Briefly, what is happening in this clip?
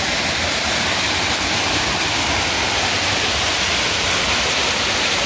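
Several small waterfalls pouring over rock ledges into a shallow pool: a steady, unbroken rush of falling water.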